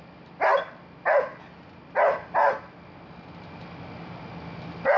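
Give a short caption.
Dog barking in quick runs of two or three barks, about eighteen barks in all, as it excitedly chases a light spot around the yard.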